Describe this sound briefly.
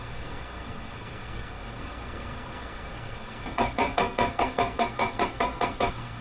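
Wire whisk beating eggs in a stainless steel bowl.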